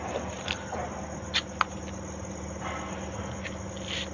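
Insects chirping steadily over a low hum, broken by a few short sharp clicks or scuffs, the loudest about two seconds in.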